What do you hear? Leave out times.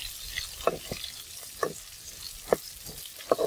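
Metal spatula scraping and tapping against a wok as chilies, garlic and herbs stir-fry.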